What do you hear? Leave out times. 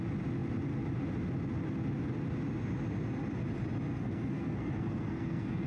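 Cabin noise of a Boeing 737-800 on approach, heard from a window seat beside its CFM56-7B turbofan engine: a loud, even, low rumble of engine and airflow with a faint steady tone above it.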